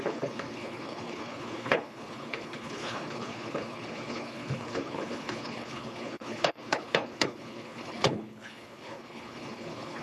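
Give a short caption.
Scattered knocks, taps and clicks.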